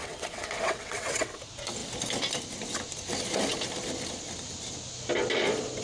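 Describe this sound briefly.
Lump charcoal pieces clinking and scraping against each other and the metal grill pan as they are shifted by hand around fire starters.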